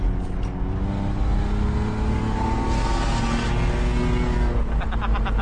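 Toyota Mark II's engine pulling hard through a blown exhaust, heard from inside the cabin: the pitch climbs for about three seconds, then holds and eases a little. The exhaust has burst and the car is very loud, which the driver thinks may be a seal that has come open.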